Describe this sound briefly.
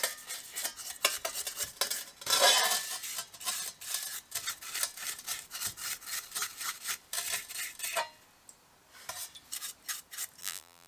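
Brush scrubbing the cylinder block and parts of a 1974 Briggs & Stratton 3 HP engine in a basin of cleaning liquid.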